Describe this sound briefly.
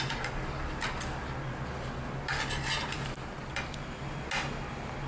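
A metal spoon clinking lightly against a ceramic plate and a plastic cup while spooning out a soapy liquid: a scatter of small clicks and taps.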